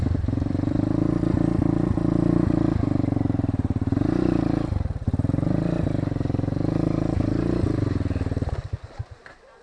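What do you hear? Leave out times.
Enduro dirt bike engine running at low speed on a rough, narrow trail, its pitch rising and falling with repeated throttle changes and short dips.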